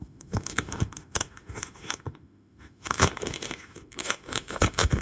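Sticker sheets and their packaging being handled, crinkling and rustling, with a short lull a little past two seconds in before a denser stretch of crinkling.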